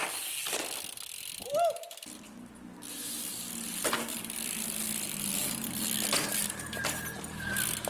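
BMX bike ridden on pavement: tyre rolling noise with a few sharp knocks of wheels landing or striking, and a short squeal near two seconds in. From about two seconds on, a low steady hum runs underneath.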